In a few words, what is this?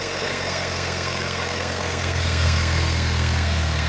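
diesel engine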